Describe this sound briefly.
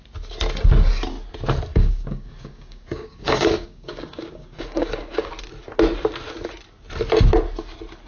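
A thin metal pry tool scraping and levering at a plastic control panel set into an MDF radio case, with clicks and knocks as the panel and parts give and are lifted out.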